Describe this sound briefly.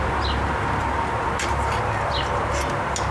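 Irregular light metal clicks of flathead screwdrivers working a rear drum brake's star-wheel adjuster, backing it off to pull the shoes in.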